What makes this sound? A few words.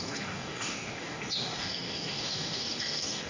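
elephant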